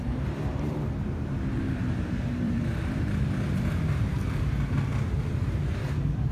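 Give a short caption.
Street traffic: the steady low rumble of passing vehicle engines.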